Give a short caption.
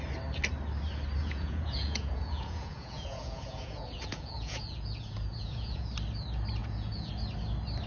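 Chickens clucking.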